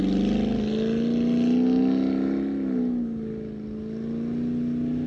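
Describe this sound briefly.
Lamborghini Urus twin-turbo V8 revving up and down again and again as the SUV spins donuts on snow, its note swinging through repeated rising and falling sweeps.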